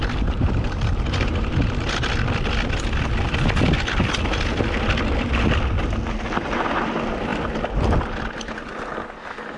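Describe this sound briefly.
Wind buffeting the action camera's microphone over mountain-bike tyres crackling on a gravel track as the bike rolls along.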